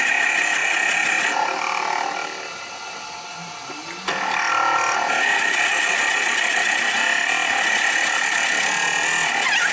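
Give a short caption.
A 30 mm Forstner bit in the lathe's tailstock boring into a spinning horse chestnut blank, with a steady high whine.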